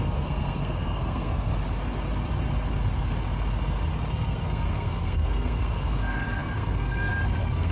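Diesel fire engines running with a steady low rumble that grows a little louder near the end. About six seconds in, a vehicle's reversing alarm starts beeping at an even pace, about one beep a second.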